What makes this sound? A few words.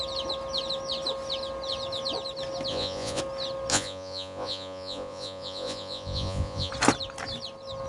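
bird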